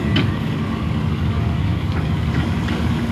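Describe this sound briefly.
Diesel engine of a wheeled excavator running steadily under load while it digs and loads sand, with a few sharp clanks here and there.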